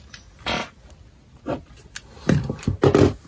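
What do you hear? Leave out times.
Plastic keys of a TRU RED BD-4530 desktop calculator being pressed by finger.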